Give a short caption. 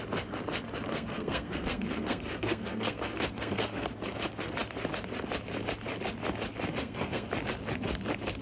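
Inflatable nylon sleeping pad's built-in foot pump being stamped on over and over to inflate the pad: a long run of quick, repeated presses.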